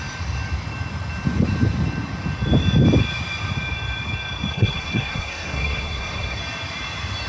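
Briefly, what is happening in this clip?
Double-stack container freight cars rolling past, their wheels making a steady rumble on the rails.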